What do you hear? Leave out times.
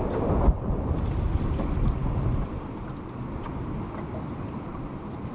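Wind buffeting the microphone in a loud, pitchless low rumble.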